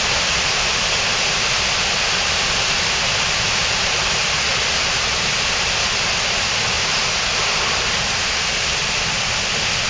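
Steady rushing of a fast-flowing mountain stream: an even, unchanging hiss with no breaks.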